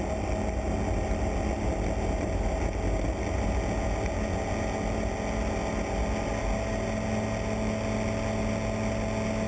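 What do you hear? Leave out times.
Small propeller aircraft's engine running at takeoff power through the takeoff run and climb-out, a steady engine drone over a rough low rumble.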